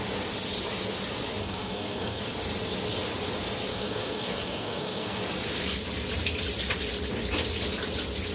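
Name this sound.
water tap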